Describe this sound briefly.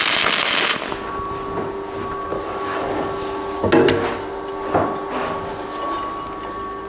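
Manual arc welding with a Zeller 480 aluminium-silicon stick electrode on thin aluminium over steel. First comes a run of short, sharp, irregular cracks as the arc catches and breaks.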